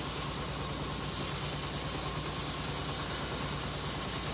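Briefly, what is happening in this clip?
Homemade bandsaw mill running steadily under load, its engine humming and the blade hissing as it rips lengthwise through a log.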